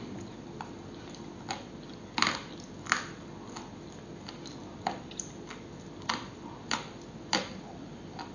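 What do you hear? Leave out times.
Close-miked crunching and chewing of dry edible clay: sharp, crisp crackles as pieces are bitten off and ground between the teeth, with quieter wet chewing between bites.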